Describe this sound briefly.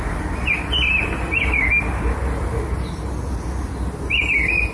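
Small songbird chirping.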